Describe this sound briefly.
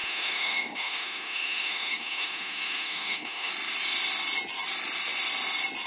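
Electric bench grinder's abrasive wheel grinding the steel teeth of a sawmill band saw blade to sharpen them.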